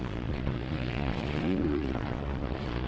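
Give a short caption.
Motocross dirt bike engine, heard up close from the riding bike, revving up and dropping back again and again as the rider accelerates and shifts along the track, over a steady rush of noise.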